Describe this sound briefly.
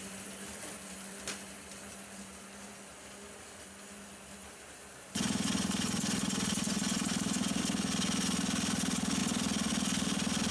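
Small gasoline engine of a motorised rail rider running on the track.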